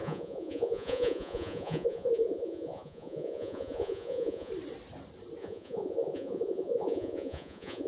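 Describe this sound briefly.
Alföldi-Körösi tumbler pigeons cooing: several birds overlapping in near-continuous low cooing, with a few faint clicks.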